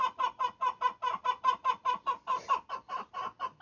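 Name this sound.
chicken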